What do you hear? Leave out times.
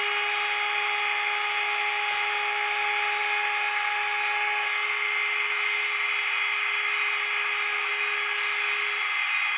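Dremel rotary tool on a flex-shaft extension spinning a 1-inch cutoff wheel through 1/8-inch smoked plexiglass, a steady high whine.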